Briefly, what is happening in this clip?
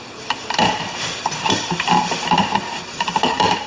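Hands wrapping tape around lamp wiring and handling the lamp's panel and frame on a workbench: irregular rustling, light clicks and taps, with several louder scrapes and handling knocks.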